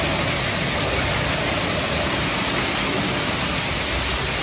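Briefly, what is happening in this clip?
2006 Istobal M9+ rollover car wash in its wash stage (brushes, side high-pressure jets and underbody spray): a steady rush of water and machinery.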